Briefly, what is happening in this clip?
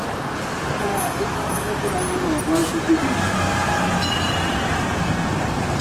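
Steady street traffic noise as an open-sided tour trolley bus drives close past, with indistinct voices in the background.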